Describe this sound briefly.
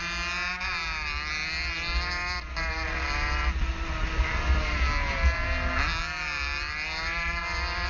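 115 cc racing motorcycle engine running hard at high revs, its pitch dropping off into the corners and climbing again as the throttle opens, several times over. Wind buffets the microphone underneath.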